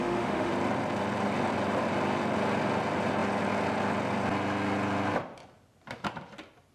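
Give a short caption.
Food processor motor blending chopped tomatoes with ginger and garlic.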